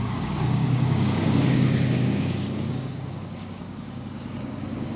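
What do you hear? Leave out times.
ÖBB class 2143 diesel-hydraulic locomotive passing close under power.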